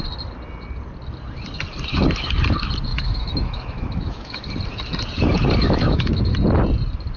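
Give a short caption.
Wind buffeting a body-worn camera's microphone.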